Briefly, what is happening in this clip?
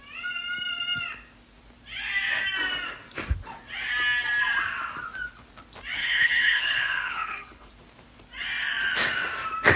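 A cat meowing over and over.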